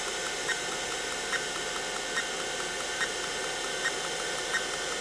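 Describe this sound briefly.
Tandon TM-362 MFM hard drive running after power-up.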